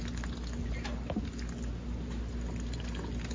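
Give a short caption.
Ducks dabbling and slurping in water and wet mud: irregular wet clicks, splashes and drips over a steady low hum.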